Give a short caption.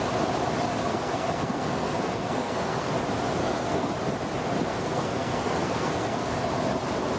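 Steady rush of wind on the microphone and water churning past a small boat under way, with the boat's engine running underneath as a faint steady hum.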